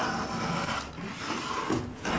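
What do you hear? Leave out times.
Plow plane cutting a rebate along the edge of a hardwood board, each push stroke taking a long shaving.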